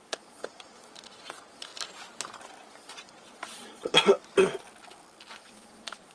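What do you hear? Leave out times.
A cat pawing and clawing at interlocking floor mats and a wooden floor while chasing a feather wand toy: scattered clicks, taps and scratches.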